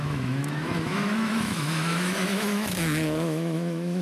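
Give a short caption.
Rally car engines revving hard as the cars pass, rising in pitch through quick gear changes and dropping away on lift-off and braking, over and over.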